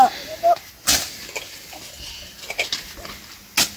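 A child's voice trails off at the very start, then two sharp knocks come about three seconds apart, with faint scattered ticks between them.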